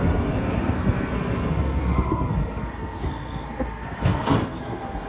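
Caterpillar 992C wheel loader working under load: a deep diesel rumble with thin high whines that slowly shift in pitch, as its bucket tips earth into a truck trailer. There is a short, louder rush of noise about four seconds in.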